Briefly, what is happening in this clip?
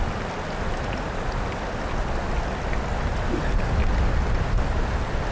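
Wind blowing across the microphone.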